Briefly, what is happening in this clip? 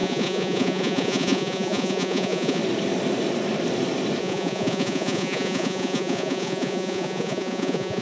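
Steady hiss of rain on wet ground.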